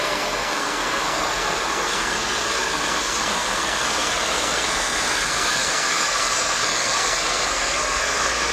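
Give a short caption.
Handheld hair dryer blowing steadily on short hair.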